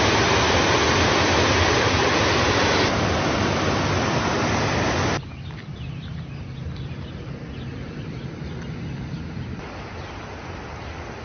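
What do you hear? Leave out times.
Water pouring over a low weir and churning below it: a steady, even rush.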